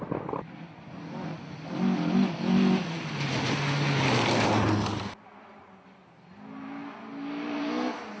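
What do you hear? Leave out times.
Rally cars at speed on gravel forest stages, engines revving hard and changing gear as they pass, in several short clips that cut abruptly.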